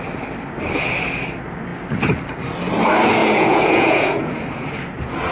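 Recorded polar bear vocalisation: several rough, rasping huffs, the loudest and longest lasting over a second about three seconds in.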